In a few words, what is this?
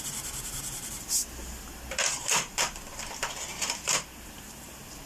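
coloured pencil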